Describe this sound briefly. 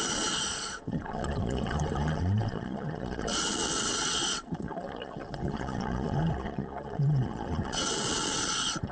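Scuba diver breathing through a regulator underwater.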